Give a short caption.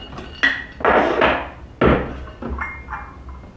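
White ceramic cup, saucer and plate being set down on a wooden desk, clinking and knocking.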